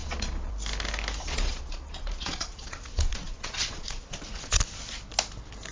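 Irregular clicks and taps of a dog's claws on a parquet floor as it jumps and scrambles about, mixed with rustling and knocks from the handheld camera being moved.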